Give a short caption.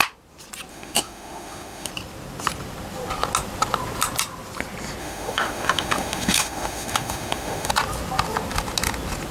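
Small hard-plastic toy parts and batteries being handled: scattered sharp clicks, taps and light rattles, as the batteries in a Playmobil bed's battery-powered nightstand lamps are swapped for fresh ones.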